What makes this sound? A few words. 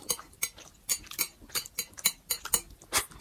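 chopsticks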